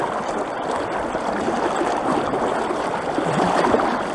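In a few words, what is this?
stream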